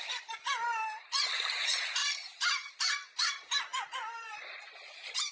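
Pomeranian puppy yapping in quick, high-pitched yips, about two or three a second, some sliding up and down in pitch.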